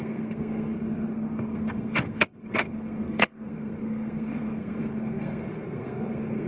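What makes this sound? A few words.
hood release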